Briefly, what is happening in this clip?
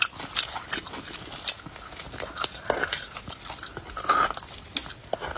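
Close-miked eating sounds of a person sucking and chewing beef bone marrow out of the bone: irregular wet smacks, sucks and sharp mouth clicks.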